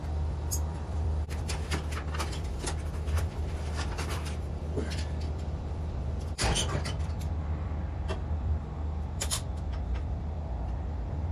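Small clicks and rattles of hands working at a motorcycle's battery under the removed seat while hooking up a jump starter, with one sharp, loud knock about six and a half seconds in. A steady low hum runs underneath.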